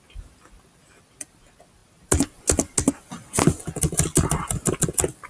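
Typing on a computer keyboard: a quick, uneven run of sharp key clicks starts a little over one and a half seconds in and stops about three seconds later.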